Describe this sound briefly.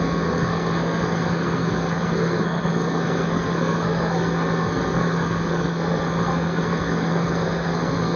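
Airliner's jet engines running at idle thrust while taxiing, heard inside the cabin.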